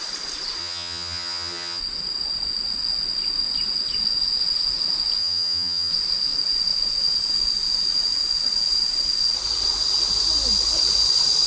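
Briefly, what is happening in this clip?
A steady, high-pitched drone of insects, a chorus of cicadas or crickets, over a faint wash of running water.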